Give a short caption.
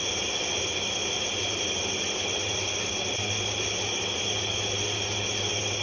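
A hen and her brood calling over a steady hiss and low hum.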